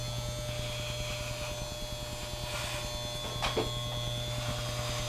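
Electric hair clippers buzzing steadily as they shave a head for a buzz cut.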